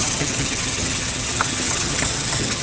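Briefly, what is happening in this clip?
Quesadilla and tortillas frying on a hot flat-top griddle: a steady sizzling hiss, with a low steady hum underneath.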